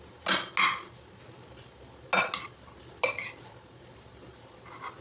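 A metal spoon clinking against a glass mixing bowl: about five sharp clinks between about a half and three and a half seconds in.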